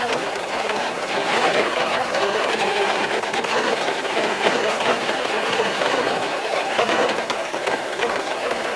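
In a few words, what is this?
rain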